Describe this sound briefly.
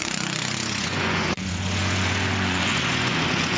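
Racing go-kart engines running hard, their pitch rising and falling as the karts accelerate and lift off through corners.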